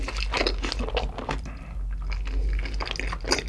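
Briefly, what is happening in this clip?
Close-miked biting and chewing of a cheese-sauce-dipped double cheeseburger: crunchy bites and moist chewing sounds.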